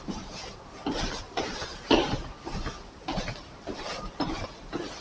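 Footsteps on stairs, soft scuffs and taps about twice a second, with some rustling.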